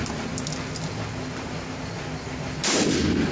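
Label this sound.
rifle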